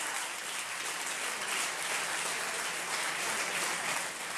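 Audience applauding steadily, a dense crackle of many hands clapping at once, in answer to the end of a speech.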